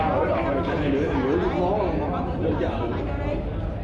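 Indistinct chatter of several people talking in a large hall.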